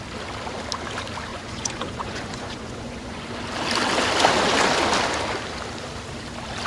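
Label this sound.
ocean waves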